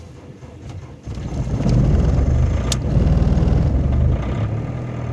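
BMW M47 two-litre four-cylinder diesel cold-starting at about −18 °C: a click, about a second of starter cranking, then the engine catches and runs steadily, a little quieter near the end.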